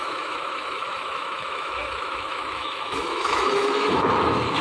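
A UD Quester diesel tractor unit pulls a dump trailer at low speed, its engine running steadily. About three seconds in the engine gets markedly louder as the truck comes alongside.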